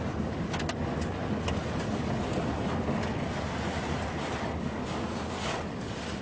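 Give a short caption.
Tornado wind and heavy rain battering a truck: a loud, steady rushing, broken all through by sharp ticks and cracks of things striking the body.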